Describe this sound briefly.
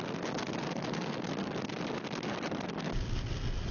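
Wind buffeting the microphone from a car driving at speed, a loud, rough rushing noise.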